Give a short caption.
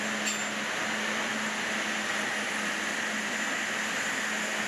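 Self-propelled Asa Lift carrot harvester running steadily as it lifts carrots: a dense mechanical noise over a steady low engine hum.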